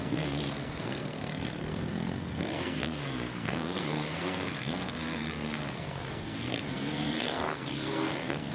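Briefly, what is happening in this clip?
Four-stroke supercross dirt bike engines revving hard and shutting off again and again as they race around the track, their pitch rising and falling repeatedly, with several bikes heard at once.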